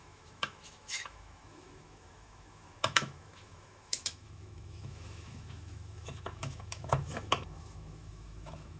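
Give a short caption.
Small plastic clicks and taps of a toy spoon and paddle against the little plastic containers of a Konapun miniature food kit, scattered irregularly, with a soft scraping as the granular toy rice is scooped.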